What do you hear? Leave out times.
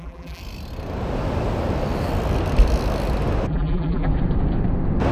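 BMX bike riding and doing a trick on concrete.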